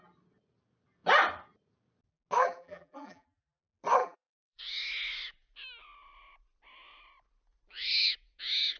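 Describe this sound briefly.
A run of animal calls.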